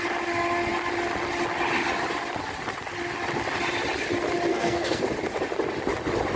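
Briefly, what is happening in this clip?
Express train running at speed, heard at an open coach door: a steady rush of wind and wheels on rail, with some clatter over rail joints.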